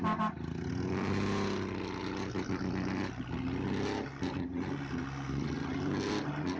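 New Holland TT4.55 tractor's diesel engine running hard under load while towing a stuck ten-wheel truck, revving up and back down about one and a half seconds in. Three short high-pitched blips are the loudest sounds, just after the start.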